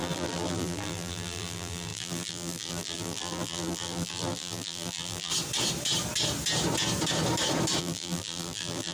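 Metal ladle and spatula clanking against a steel wok in quick, regular strokes, several a second, as noodles are stir-fried, over the sizzle of the frying. The strokes start about two seconds in.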